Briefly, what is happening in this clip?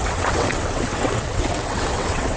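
Steady wind rumble on the microphone over the wash of choppy water.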